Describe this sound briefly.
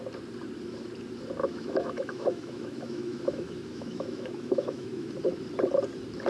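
Fishing kayak rocking on open sea: water slapping against the hull, with repeated short clicks as a conventional jigging reel is cranked and the rod worked.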